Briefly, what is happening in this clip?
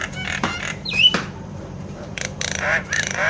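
Javan myna calling: a string of varied short whistles and harsh chattering notes.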